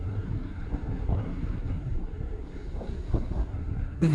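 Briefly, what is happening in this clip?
Honda NC750X parallel-twin motorcycle engine running, with wind buffeting the helmet microphone.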